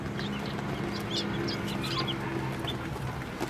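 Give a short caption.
A crowd of yellow ducklings peeping while pecking at feed on a plate, with many quick clicks of bills against the dish.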